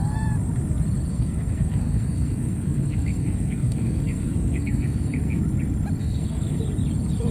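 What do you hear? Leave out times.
Outdoor ambience.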